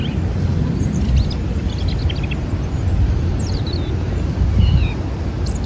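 Small songbirds chirping: short, high, scattered chirps and a few falling slurred notes, over a steady low background rumble.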